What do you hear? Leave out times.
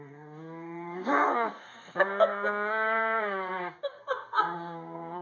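Corgi grumbling in a string of long, drawn-out growling moans that waver in pitch.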